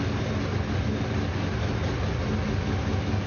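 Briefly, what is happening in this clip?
Radial aircraft engine running at a steady speed, a dense, even mechanical drone with a steady low hum.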